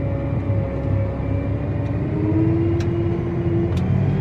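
John Deere 8285R tractor's diesel engine running under load, heard from inside the cab as a steady drone with a steady whine. Two sharp ticks come about three and four seconds in.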